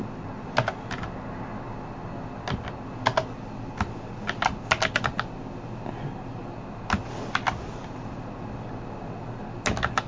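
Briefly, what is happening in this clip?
Computer keyboard being typed on: irregular clicking keystrokes in short clusters.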